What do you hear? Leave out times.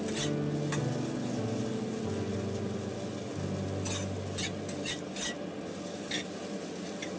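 Mian chang (flour-and-tapioca noodle rolls) sizzling as they stir-fry in a stainless steel wok, with a steady frying hiss.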